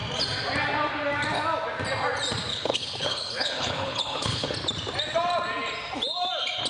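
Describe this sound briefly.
Basketballs bouncing on a hardwood gym floor amid players' shouts and chatter, echoing in a large gymnasium.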